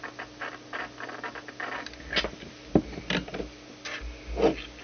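Handling sounds from work on an open CB radio at the bench: many small irregular clicks and rustles, with two louder knocks in the second half.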